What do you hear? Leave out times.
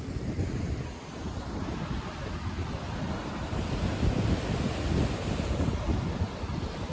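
Mountain waterfall rushing steadily between snowbanks, with wind gusting on the microphone.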